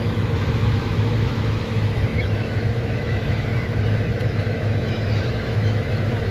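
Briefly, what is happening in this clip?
Gulls calling now and then.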